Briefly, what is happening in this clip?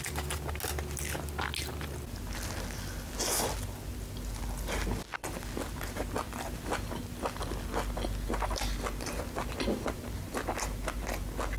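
Close-miked chewing and biting of grilled skewered meat, with many small wet mouth clicks and crunches.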